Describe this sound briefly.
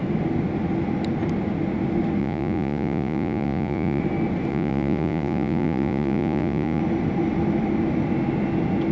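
Steady cabin noise of a Boeing 777-300 airliner in flight, heard from a window seat over the wing: an even rush of jet engine drone and airflow with a constant low hum.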